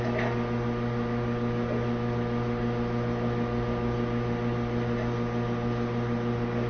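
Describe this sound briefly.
Side cutters snipping the leads of a new condenser fan motor.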